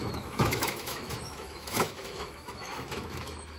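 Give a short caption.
Peterbilt 520 automated side-loader garbage truck running on natural gas, its engine humming steadily while the hydraulic arm grips, lifts and dumps wheeled carts, with repeated clanks from the arm and carts.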